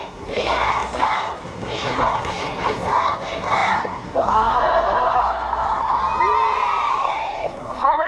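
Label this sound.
children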